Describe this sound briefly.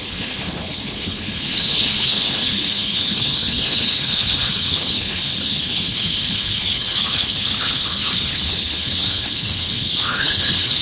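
Self-serve car wash high-pressure wand spraying tire cleaner onto a car's wheel and tyre.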